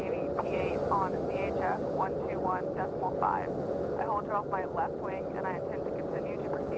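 Steady cabin noise of a US Navy P-8A Poseidon jet in flight, engine and airflow noise with a constant hum, under a woman pilot speaking in English over her headset microphone. The noise cuts off suddenly just before the end.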